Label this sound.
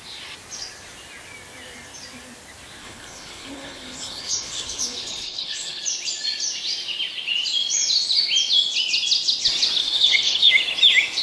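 songbirds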